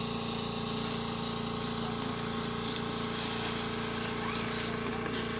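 A motor running steadily, a constant even hum that does not change pitch, with faint voices in the background.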